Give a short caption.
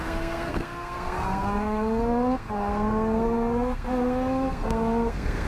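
Triumph Street Triple's inline three-cylinder engine on its stock exhaust, pulling away from low revs and accelerating up through the gears. The note rises and drops back at each of about four quick upshifts.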